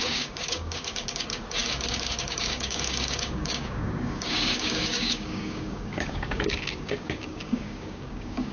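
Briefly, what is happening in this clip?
BMW M54 fuel injector being pulsed on the bench while cleaning fluid is pushed through it. It clicks rapidly, with a few short pauses, and the spray hisses into a plastic cup.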